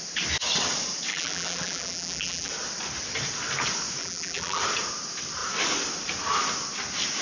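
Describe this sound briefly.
A large bundle of dry dead branches rustling, scraping and crackling in irregular bursts as it is carried and shifted across a paper-covered floor, with footsteps, over a steady high hiss.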